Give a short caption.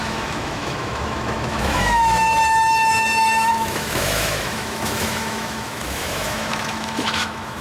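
Car sounds.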